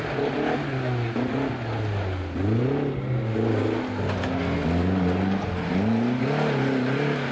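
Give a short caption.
Suzuki Grand Vitara off-road racer's engine revving up and down again and again under load on a steep rocky climb.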